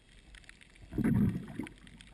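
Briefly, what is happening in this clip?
Underwater sound of a shallow reef in the surge.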